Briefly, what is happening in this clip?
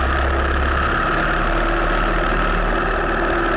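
Motorcycle engines idling at a stop.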